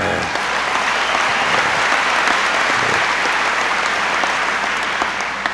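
Large audience applauding, breaking out just after the start and easing off slightly near the end.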